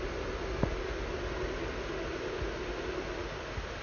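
Pet puma (cougar) purring: a steady low rumbling purr that fades near the end, with a light click about a second in.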